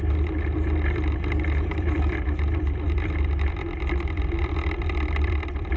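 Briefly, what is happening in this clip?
Honda ATV engine running steadily while riding a dirt trail, a continuous heavy low rumble with only small changes in throttle.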